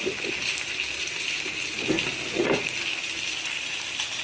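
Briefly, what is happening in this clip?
Oil sizzling steadily as chicken pieces fry in a pan.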